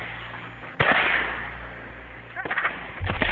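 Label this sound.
explosion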